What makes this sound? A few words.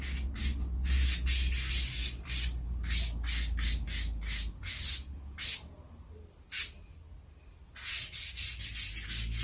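charcoal drawing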